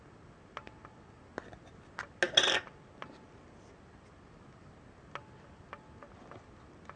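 Small hard plastic figure parts clicking and knocking together as they are handled, with a louder scraping rattle of plastic about two seconds in.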